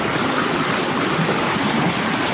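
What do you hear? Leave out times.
Steady rushing of a small waterfall and a stream running over rocks.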